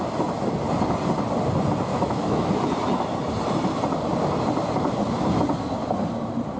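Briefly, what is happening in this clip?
A container freight train passing on the next track, its wheels running and clattering over the rails.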